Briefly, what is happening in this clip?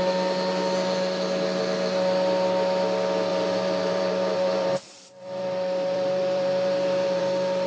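CNC 3020 desktop router's spindle running as its cutter mills a design into a wooden board: a steady machine whine, with lower tones that come and go as the machine moves.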